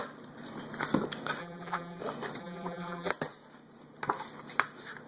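Garlic cloves being crushed under the flat of a knife blade pressed down by hand on a cutting board: a few short sharp cracks and pops, the loudest just after the start, the rest scattered over the following seconds.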